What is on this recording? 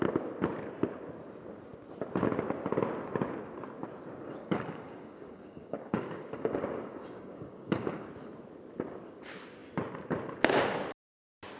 Soundscapes > Urban
Fireworks going off. Recorded with my phone.
rocket, explosion, firework, pop, bang, fireworks